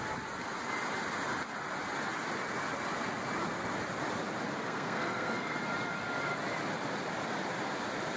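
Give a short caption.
Ocean surf on the shore, a steady rushing wash of waves with no break in it.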